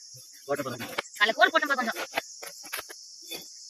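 A steady high insect drone runs under a few short, sharp scrapes of a cleaver blade taking scales off a tilapia, in the second half. Voices talk in the first half.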